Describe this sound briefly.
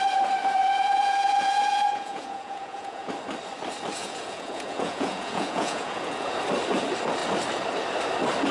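Narrow-gauge steam train running, heard from a carriage window: a steady rattle of wheels on rail joints.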